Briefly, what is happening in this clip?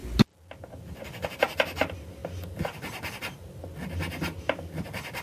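Light scratching and small clicks as a small flat metal file is worked against a tiny wooden block.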